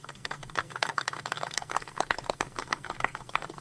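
Light, scattered applause from a small crowd: many quick, irregular handclaps.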